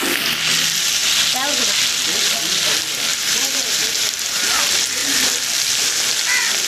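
Fish frying in hot oil (meen varuval), a steady dense sizzle.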